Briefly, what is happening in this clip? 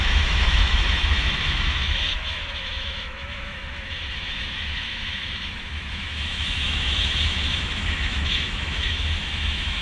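Wind rushing over the microphone of a camera carried in flight under a speedflying miniwing: a steady low buffeting rumble with a hiss.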